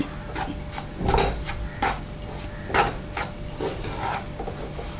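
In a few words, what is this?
spatula stirring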